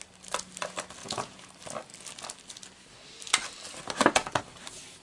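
Packaging crinkling and rustling in irregular bursts as items are crammed back into the kit's packet, busiest about three to four and a half seconds in.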